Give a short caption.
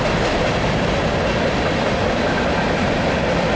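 Empty covered hopper cars of a long grain train rolling steadily past, their steel wheels running along the rails in a loud, even noise.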